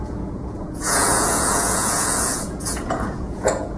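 Aerosol hairspray can sprayed in one steady hiss of about a second and a half, starting about a second in, followed by a few short, fainter sounds.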